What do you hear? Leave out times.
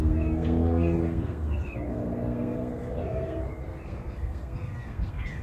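Small birds chirping outdoors, many short quick falling chirps, over a steady low rumble.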